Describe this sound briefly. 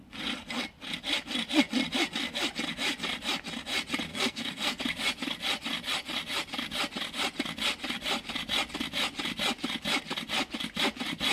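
Hand saw cutting through a fallen log, with steady back-and-forth strokes.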